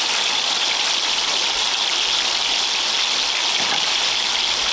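Food frying in hot oil in a pan: a steady, loud sizzle.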